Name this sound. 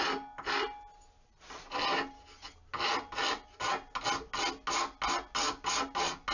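file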